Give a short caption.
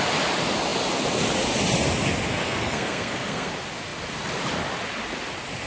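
Small waves breaking and washing up a shingle beach.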